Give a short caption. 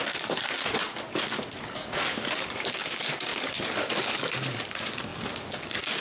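Wrapping paper crinkling and rustling in quick irregular crackles as a present is unwrapped by hand.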